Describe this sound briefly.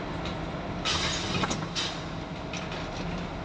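Scania N94UD double-decker bus on the move.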